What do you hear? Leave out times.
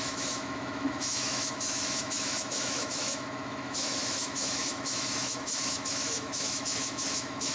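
Gravity-feed air spray gun hissing as it sprays finish onto an MDF cabinet.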